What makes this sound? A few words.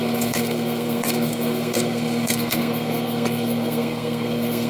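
handling sounds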